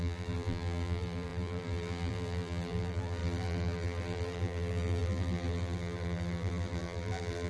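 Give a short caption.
Diesel dump truck's engine running steadily as the truck creeps forward with its bed raised, unloading soil.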